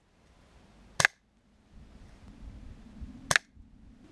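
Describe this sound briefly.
BSA Scorpion .22 spring-powered air pistol shots.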